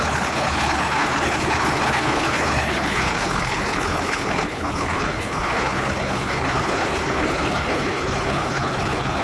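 Tractor engine running loud and steady, its pitch dropping about two and a half seconds in before it settles again.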